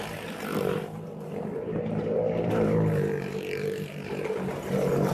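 Stunt vehicle engines, a motorcycle among them, running as they circle the wall of a wooden motordrome ('wall of death'). The sound swells and dips every second or two as they pass.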